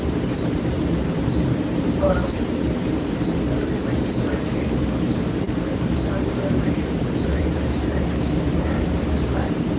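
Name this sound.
cricket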